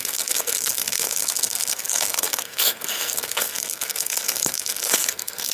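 Adhesive seal sticker being picked and peeled off a small box with the fingertips, tearing away in small scraps: a dense run of short crackling, scratching ticks.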